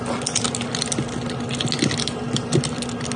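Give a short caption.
Small precision screwdriver backing screws out of a plastic toy robot housing: a run of light, irregular clicks and ticks of the bit in the screw heads and of the plastic shell being handled.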